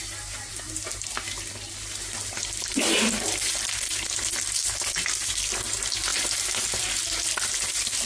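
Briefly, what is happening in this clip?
Yeast-dough pies frying in hot oil in a stainless steel pan: a steady sizzle with light clicks from a fork and spatula.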